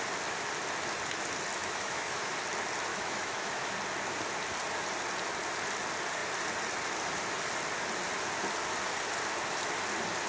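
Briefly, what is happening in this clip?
Steady rain falling on wet brick paving: an even, unbroken hiss of drops that keeps up throughout.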